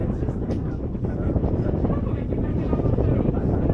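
Steady low rumble of a moving passenger ferry heard from the open deck, with wind buffeting the microphone.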